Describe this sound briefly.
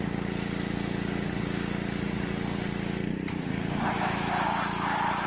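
Pressure washer running steadily, with the hiss of its water jet hitting a car.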